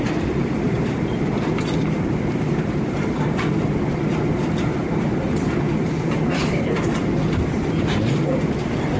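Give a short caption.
Steady low room rumble with a few scattered light clicks and rustles, like small plastic parts, plastic bags and paper being handled at a table.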